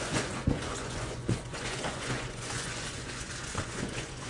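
Rustling and crinkling of white packing wrap being handled and pulled from a cardboard box, with a few light knocks.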